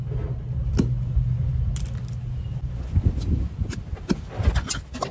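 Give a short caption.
Large knife chopping the tail ends off small snails on a wooden stump block: scattered sharp clicks as the blade cracks the shells and hits the wood.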